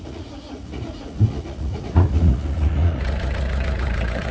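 Volvo Penta D2-40F marine diesel cranking on its starter and firing unevenly, then catching about three seconds in and settling into a steady idle. It is the engine's first start after four years laid up, with one injector slightly loosened to bleed the last air out of the fuel system.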